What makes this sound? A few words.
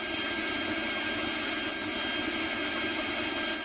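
CNC router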